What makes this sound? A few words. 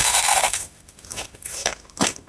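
chewing chips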